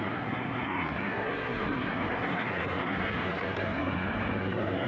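Steady road-traffic noise, a continuous low rumble and hiss from vehicles passing on a city bridge.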